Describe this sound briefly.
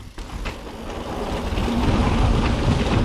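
Mountain bike being ridden, heard from a chest-mounted camera: wind buffeting the microphone, tyres rumbling over the trail and the bike rattling over bumps, with a steady hum underneath.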